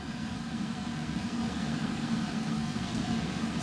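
Steady ventilation noise from a laboratory fume hood: an even rushing sound with a low hum underneath.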